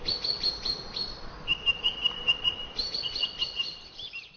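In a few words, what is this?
birds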